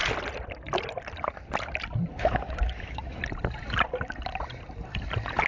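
Churning water and bubbles heard by a camera just under the surface of the lake: muffled gurgling and sloshing with many irregular clicks and knocks.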